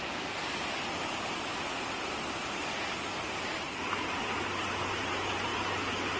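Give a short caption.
Water rushing and splashing in shallow white-water rapids over flat rock slabs.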